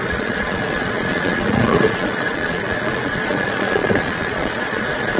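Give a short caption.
Large soft grout sponge squeezed repeatedly in soapy water and foam.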